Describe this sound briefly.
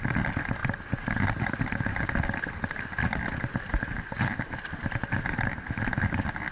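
Mountain bike riding over loose river gravel and stones: the tyres crunch and the bike rattles in quick, irregular clicks over a low, bumpy rumble.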